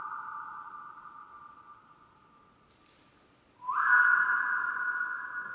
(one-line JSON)
{"title": "La Chaise-Dieu, France - salle de l'écho", "date": "2013-05-02 16:06:00", "description": "une pièce carrée, voutée, en pierre... réputée pour la qualité de son acoustique (près de 4 secondes de réverbération). ici quelques jeux de voix, de sifflet pour faire sonner différentes fréquences del'espace.", "latitude": "45.32", "longitude": "3.70", "altitude": "1076", "timezone": "Europe/Paris"}